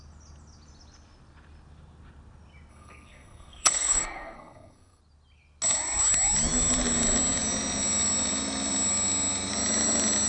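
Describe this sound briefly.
Quadcopter's four Suppo 2212 1200kv brushless outrunner motors spinning 8x4.5 propellers, heard close up from on the frame.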